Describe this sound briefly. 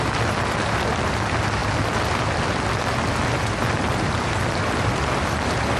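Steady rain falling on wet paving, an even hiss with no pauses, with a low steady hum underneath.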